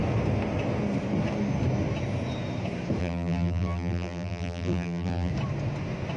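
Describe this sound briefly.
A vehicle engine running under steady road noise, heard from the moving vehicle.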